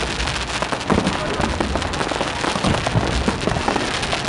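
Fireworks display going off in quick, irregular succession: a dense run of pops and crackles with a few sharper reports among them and no pause.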